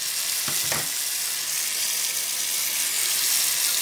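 Tap water running in a steady hiss over a laptop heatsink held under the stream in a stainless steel sink, flushing wet dust out of the fins. A couple of light knocks come about a second in.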